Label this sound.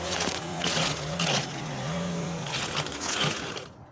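string trimmer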